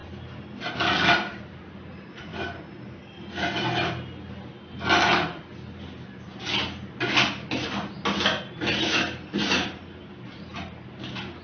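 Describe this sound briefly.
Putty knife scraping wall putty onto a rough concrete edge in about fifteen short, uneven strokes.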